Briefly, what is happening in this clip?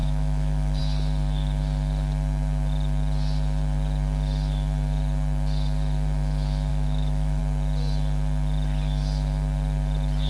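Steady electrical mains hum on the camera's audio.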